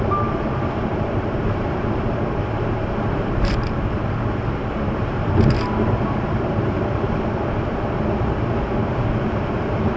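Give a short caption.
Steady tyre-and-wind road noise heard inside an Audi A8's cabin at high highway speed, with three brief thumps spread through it.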